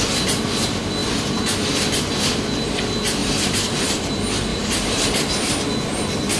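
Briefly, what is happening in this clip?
A small brush scrubbing wet cleaning solution over a steel SMT solder-paste stencil, with scratchy strokes over a steady mechanical hum.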